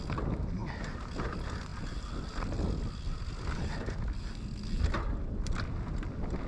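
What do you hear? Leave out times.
Mountain bike descending a rough dirt trail at speed: wind buffeting the microphone, with constant knocks and rattles from the bike over the terrain.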